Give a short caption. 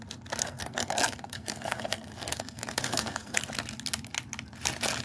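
Small plastic Reese's Pieces wrappers being crinkled and torn open by hand, in repeated bursts of rustling with a few short pauses.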